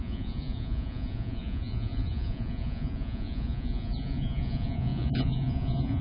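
Steady hiss and low hum from the nest box camera's microphone, with faint bird chirps in the background. A single sharp knock about five and a half seconds in matches the tree swallow leaving the wooden entrance hole.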